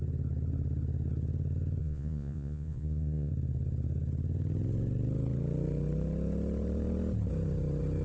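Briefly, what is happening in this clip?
Yamaha MT-07 (FZ-07) parallel-twin engine under way.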